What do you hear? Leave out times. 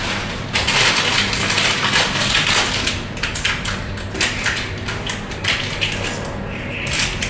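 Clear plastic piping bag crinkling and rustling in irregular surges as it is handled.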